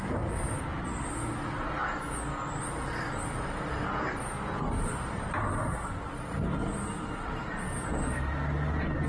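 Semi-truck running, with a low rumble and several sharp knocks and clunks through the middle. Near the end, a steady low engine hum takes over.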